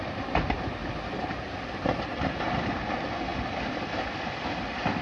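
Loose rock and debris tumbling down a steep scree slope at a landslide, a steady rumbling clatter with a few sharper cracks of striking stones about a half, two, and five seconds in.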